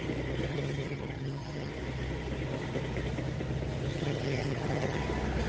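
Diesel passenger locomotive running close by: a steady, loud, low engine drone.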